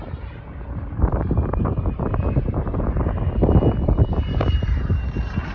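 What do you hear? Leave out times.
Kingtech K-102G4 jet turbine of an RC model jet whining in flight as it passes overhead.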